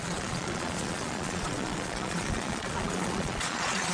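Steady wash of flowing water with a low steady hum beneath it, the water swelling louder about three and a half seconds in.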